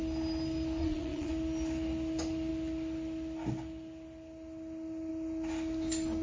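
Cabin sound of an Ursus T70116 trolleybus: its electric drive gives a steady whine held on one pitch, over a low running rumble. The rumble fades briefly about three and a half to four and a half seconds in, then returns, with a few light clicks.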